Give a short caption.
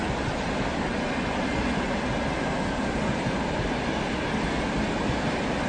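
EM2 ten-car electric multiple unit, rebuilt from an ER2, passing close by at speed.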